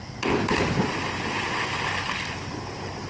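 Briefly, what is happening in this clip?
Children shouting from a lake diving tower, two drawn-out calls.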